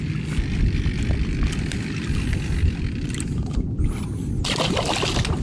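Steady low rumble of wind on the microphone aboard a boat on the open sea, with a few light handling ticks and one short, sharp burst of noise about four and a half seconds in.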